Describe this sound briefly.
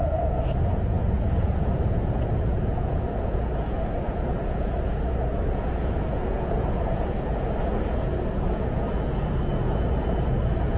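Cabin noise of a Hangzhou Metro Line 19 train running between stations.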